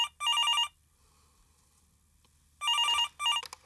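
Corded telephone ringing in a double-ring pattern: two short rings at the start, a pause of about two seconds, then two more rings.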